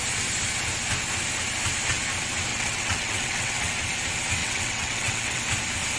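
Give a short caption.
Large sawmill band saw running steadily, a constant low machine hum under a wide, even whir.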